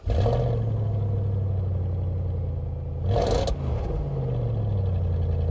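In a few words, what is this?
van engine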